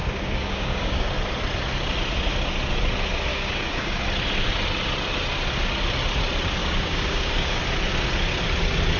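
Car engines idling in a queue of slow traffic: a steady low engine hum over an even wash of street noise.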